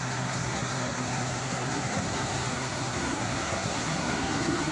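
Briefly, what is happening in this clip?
New Holland combine harvester running as it cuts standing wheat, a steady low engine drone growing steadily louder as it comes close.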